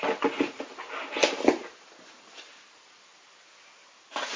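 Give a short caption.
A gift box and its contents being handled and put away.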